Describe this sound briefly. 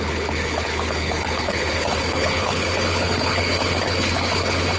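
Conveyor belt machinery running with a steady low hum and a faint whine, while small pills click irregularly as they drop onto the belt and into plastic pill bottles.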